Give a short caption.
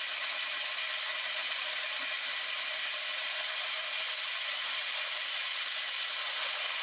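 Model diagonal paddle steamer engine running fast on compressed air, driving one paddle wheel with the dog clutch disconnected.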